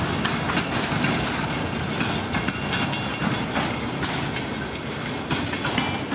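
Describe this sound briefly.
Freight train cars rolling past, wheels rumbling and clicking over the rail joints.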